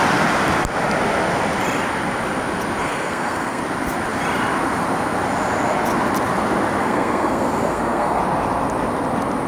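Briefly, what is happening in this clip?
A road vehicle passing.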